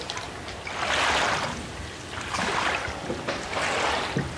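Paddle strokes in floodwater: a wooden paddle swishing through the water about every second and a half, with small drips and knocks between strokes.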